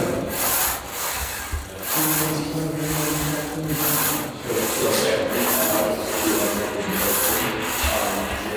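A lifter breathing hard and straining through repeated bench press reps: sharp breaths about once a second, with low held groans in between.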